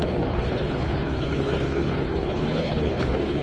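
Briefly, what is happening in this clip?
Kawasaki KLX110's small four-stroke single-cylinder engine revving up and falling back again and again under hard throttle on a motocross track, the pitch climbing and dropping through the gears.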